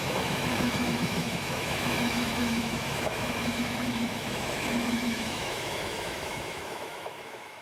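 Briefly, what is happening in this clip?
Electric locomotive passing at speed with a passenger train.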